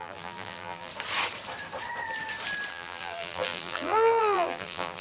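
Rooster crowing, with a loud arching call about four seconds in, over the steady hiss of water running from a garden tap.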